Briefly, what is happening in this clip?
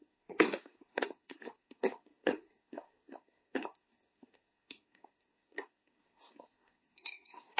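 Close-miked chewing of a lump of Aktobe chalk.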